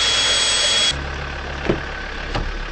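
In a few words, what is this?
drill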